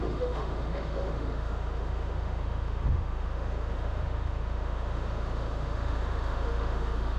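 Hyundai Tucson's four-cylinder turbodiesel running at idle as the SUV creeps forward with its bonnet up, a steady low drone that grows slightly louder toward the end. There is a brief low thump about three seconds in.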